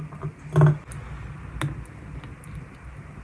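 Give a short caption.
Thick milkshake pouring from a glass blender jug into a glass.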